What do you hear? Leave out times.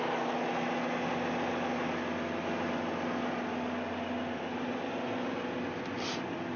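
John Deere 9620RX track tractor's 15-litre Cummins QSX15 diesel engine running steadily.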